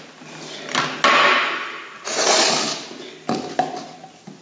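Hand tools and threaded steel pipe fittings being handled and set down: a knock, then a sharp clank about a second in, a scraping rustle, and two light clicks near the end.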